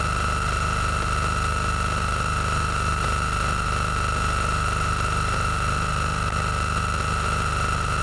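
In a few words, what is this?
hum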